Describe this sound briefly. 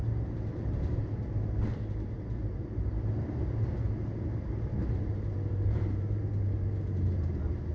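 Interior of a Volvo B12BLE city bus under way: its diesel engine runs steadily, its pitch stepping up and down with the gear changes and the stop-start traffic, over a faint steady whine.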